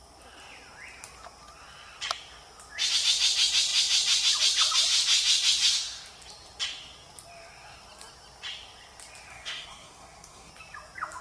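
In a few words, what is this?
galah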